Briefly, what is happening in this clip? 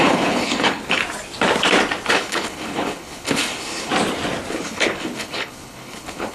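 Hand-cranked plastic food chopper being turned, its blades whirring and chopping onion pieces inside the bowl. The cranking comes in spells broken by a few short pauses.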